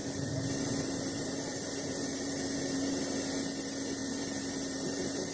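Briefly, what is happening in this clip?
Electric vacuum pump of a mobile bucket milking machine running steadily, a constant mechanical drone with a steady tone, while the milking cluster is on the cow.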